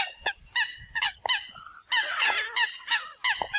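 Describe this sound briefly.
Eurasian coots giving their flock call.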